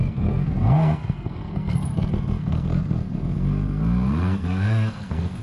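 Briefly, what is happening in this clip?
Trials motorcycle engines revving in repeated short blips and rises as riders work the bikes over logs and roots.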